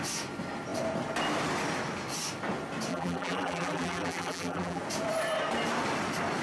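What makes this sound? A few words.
power hammer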